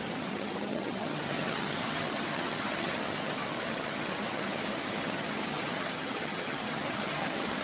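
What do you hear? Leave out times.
Minoh Falls waterfall and its rocky stream, a steady rush of falling and running water.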